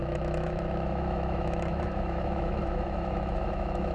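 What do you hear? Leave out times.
Suzuki DR650's single-cylinder four-stroke engine being ridden hard.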